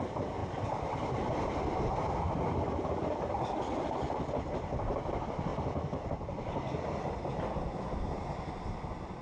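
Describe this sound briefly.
A train passing at speed on the track right beside the listener: a loud rush of wheels on rails and air.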